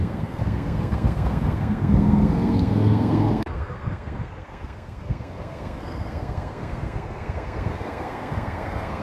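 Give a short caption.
City street traffic: motor vehicles driving past close by.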